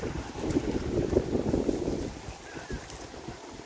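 Wind buffeting the phone's microphone: a gusting low rumble that eases off about halfway through.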